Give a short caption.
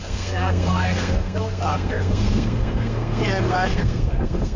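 Inflatable boat's outboard motor running under way, its engine note stepping up and down several times. Wind buffets the microphone, water rushes past, and there are occasional thumps as the hull meets the chop.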